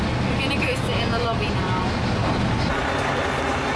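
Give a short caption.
A bus engine running steadily, heard from inside the cabin.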